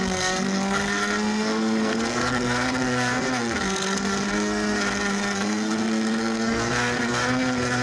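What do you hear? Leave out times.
Volkswagen Beetle race car's Volkswagen Golf engine, heard from inside the cabin, running at high revs under hard driving. The engine note climbs and falls again and again.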